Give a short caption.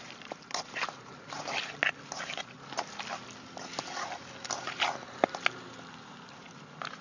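Hand kneading and mixing spice-coated chicken pieces in a metal kadai: irregular wet squelches, with fingers and pieces knocking and scraping against the pan.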